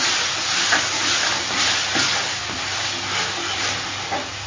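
Onions and ginger-garlic paste sizzling in hot oil in an aluminium kadai while a steel ladle stirs and scrapes them round the pan, sautéing off the raw smell of the paste. The sizzle gets quieter near the end.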